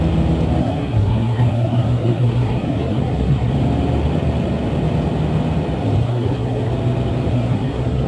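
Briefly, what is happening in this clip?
Scania DC12 inline-six diesel (380 hp) of a rear-engined Scania K380 coach, heard from inside the cabin while under way.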